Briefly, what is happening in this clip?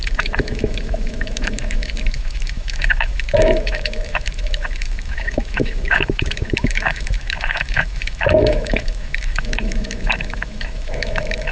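Underwater reef sound picked up by a camera in its waterproof housing: a steady muffled wash of water with many scattered sharp clicks.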